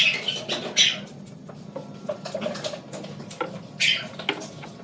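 A squeeze bottle of wood glue sputtering and squeaking in short bursts as glue is squirted along a board edge, with a few light knocks of wood being handled.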